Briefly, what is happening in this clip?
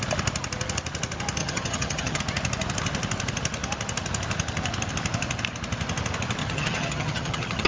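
A small engine running steadily, with a fast rattling beat.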